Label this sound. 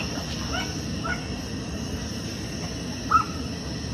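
animal call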